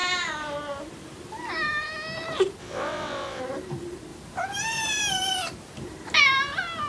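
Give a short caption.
Cat meowing repeatedly.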